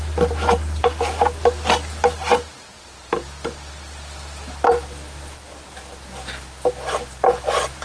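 Short rasping strokes on a wooden plank as it is smoothed by hand. The strokes come in two spells with a pause between them, and there is a single sharp knock about four and a half seconds in.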